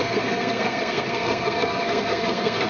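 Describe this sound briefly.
Belt-driven steam sawmill running: the saw bench and its flat drive belts turning at speed, a steady mechanical hum with a high whine that does not change.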